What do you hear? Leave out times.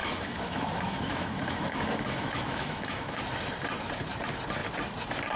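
Old Polaris spin-off oil filter being unscrewed by hand from an ATV engine, with small scattered clicks and scrapes of hand and filter against the housing and oil dripping and trickling into the drain pan.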